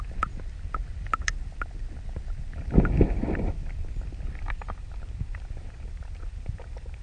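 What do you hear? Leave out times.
Water sloshing and gurgling around a camera held at and below the surface, muffled, with a steady low rumble and a few sharp knocks and splashes.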